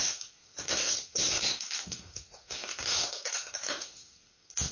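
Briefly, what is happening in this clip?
Plastic pieces of a toy train cracking, snapping and clattering under the rubber soles of Nike Air Force 1 sneakers as they are stepped and ground into the pile. The crunching comes in irregular bursts of rapid clicks, with a few short pauses.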